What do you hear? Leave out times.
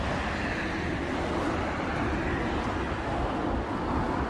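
Steady road traffic noise: cars passing on the adjacent road in an even rush with no distinct single event.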